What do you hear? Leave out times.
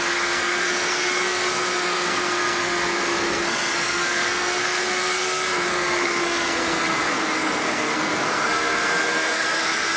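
A vehicle engine running at high, nearly steady revs over a loud rushing hiss.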